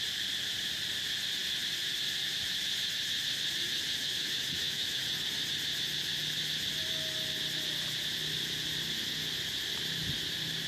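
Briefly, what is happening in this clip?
Insects calling in chorus: a steady, high-pitched drone that never breaks.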